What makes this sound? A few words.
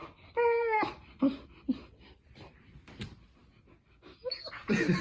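dog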